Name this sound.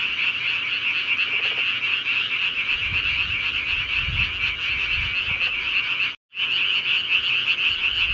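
frog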